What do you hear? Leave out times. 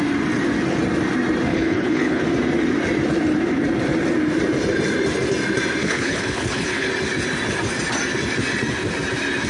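Freight trains passing close by: a steady rumble and clatter of wagon wheels on the rails.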